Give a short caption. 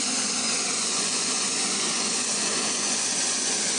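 Garrett turboprop engine of a Short Tucano T1 running just after start-up: a steady, loud turbine whine over propeller noise.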